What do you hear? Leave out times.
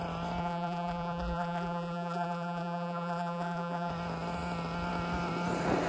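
Large RC monster truck's motor running at speed with a steady whine, along with tyre and dirt noise.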